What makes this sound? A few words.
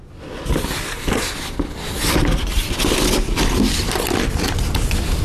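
plastic bag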